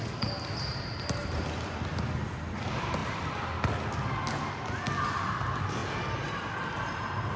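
Basketballs bouncing on a gym floor, irregular sharp bounces overlapping one another.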